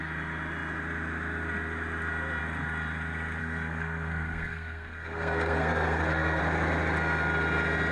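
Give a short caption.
Rural King RK24 compact tractor's diesel engine running steadily as it drives, pulling a pine straw rake through brush.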